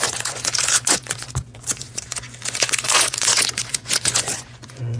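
Foil wrapper of a Yu-Gi-Oh booster pack being torn open and crinkled by hand: a dense crackling with many sharp crinkles, which stops about four and a half seconds in.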